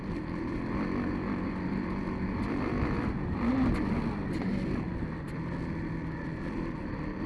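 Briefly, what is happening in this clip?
Dirt bike engine heard from on board, revving up and falling back again and again as the rider accelerates, shifts and rolls off, over a rough rush of noise.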